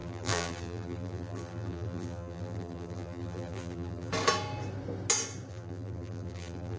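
A steady low mechanical hum runs through a kitchen, with three short metal clinks of a utensil against a steel pan: one about half a second in, and two close together around four and a half seconds in, the first of these ringing briefly.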